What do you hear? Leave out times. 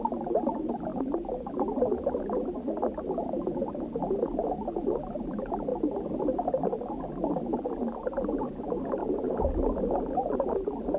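Underwater bubbling: a steady, dense burble of bubbles, dull and muffled with no bright top, with a few faint low thumps beneath.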